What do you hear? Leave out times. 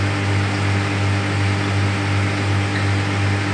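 Steady low electric hum with a row of overtones and a faint hiss, as from a running aquarium pump.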